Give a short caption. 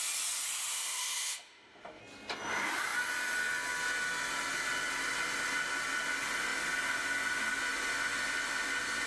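Wasino WMC-3 vertical machining center.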